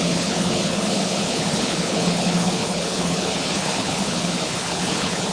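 Steady room noise: a constant hiss with a low hum underneath, like a fan or air conditioner running in a small room.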